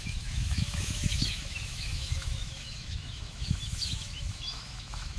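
Open-air rural ambience: a low, uneven rumble with faint high chirps scattered over it.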